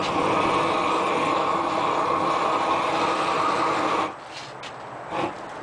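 Propane roofing torch burning with a steady rushing noise while heating bitumen membrane, cutting off suddenly about four seconds in, followed by a brief knock.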